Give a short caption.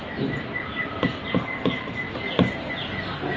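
Apple Pencil tip tapping and stroking on the glass screen of an iPad Pro.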